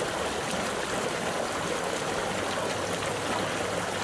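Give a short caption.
Lake water pouring steadily out of a drain pipe's outlet and splashing into the muddy pool below, a constant rushing splash.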